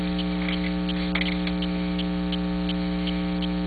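Steady electrical mains hum on the recording, a buzz of several fixed tones that holds unchanged throughout, with faint small ticks scattered over it.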